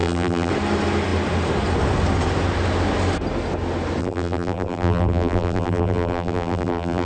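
Motor vehicles driving on a road: a steady low engine drone under broad road noise, the drone shifting in pitch about five seconds in.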